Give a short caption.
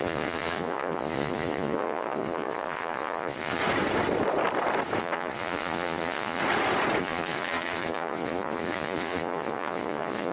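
John Deere 70 tractor's 6.2-litre two-cylinder gas engine running steadily.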